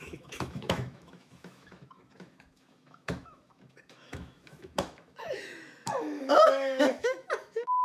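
Young men laughing and talking excitedly, with scattered knocks, then a steady high censor bleep about a second long near the end that covers a spoken word.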